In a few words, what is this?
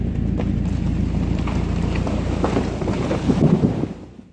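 chainsaw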